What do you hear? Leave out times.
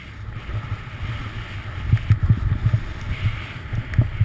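Wind rushing over a skier's camera microphone during a fast descent, with the skis hissing and scraping on groomed snow in each turn.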